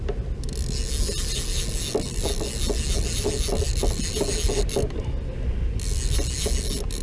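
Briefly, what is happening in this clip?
A fishing reel's clicker ratcheting in irregular runs of clicks while a hooked fish is played on a bent rod.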